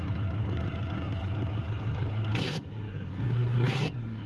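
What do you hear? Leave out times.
Mahindra tractor's diesel engine idling steadily.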